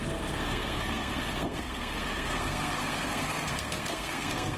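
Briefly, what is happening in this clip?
Garbage truck engine running loudly and steadily, with a hissing rush over it.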